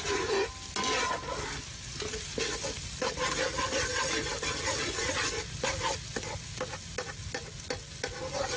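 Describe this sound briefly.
Chopped aromatics sizzling in hot oil in a metal pot, stirred with a metal ladle. After a steady, quieter stretch.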